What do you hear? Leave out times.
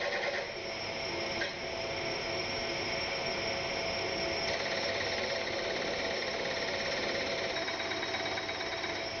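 Two τDISC direct drive servo motors indexing their arms back and forth at very high speed.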